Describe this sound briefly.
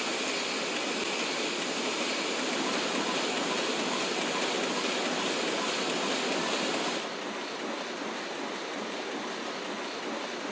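Banknote printing-works machinery running: a steady, even rushing noise with no distinct beat.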